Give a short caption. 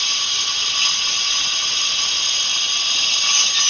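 Light clicks and taps of wood pieces being handled.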